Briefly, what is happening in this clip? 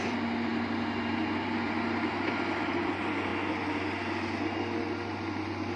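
Diesel engines of an excavator and a tractor running steadily while digging and loading soil.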